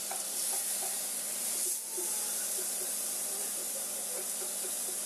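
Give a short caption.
Steak sizzling steadily as it fries in a non-stick pan, with a wooden spatula scraping and pressing it in the pan. A steady low hum runs underneath.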